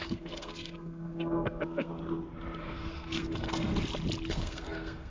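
A crappie being reeled in and landed in a small fishing boat: scattered clicks, knocks and splashy rustles over a steady low hum. The hum stops near the end.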